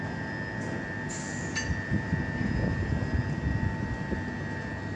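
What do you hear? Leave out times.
Steady electrical whine of c2c Class 357 electric multiple units standing at the platform, two constant tones over a low rumble, as one unit edges up to couple to the other.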